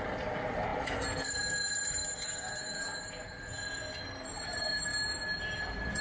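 Metal spatulas clinking and scraping on a large flat frying pan where kheta puris are shallow-frying in oil, with short metallic clinks over a steady background hiss.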